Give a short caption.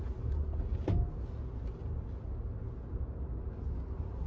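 Amtrak Superliner sleeping car running with a steady low rumble, with several knocks and clunks, three of them loud, as the attendant folds the roomette seats down and makes up the bed.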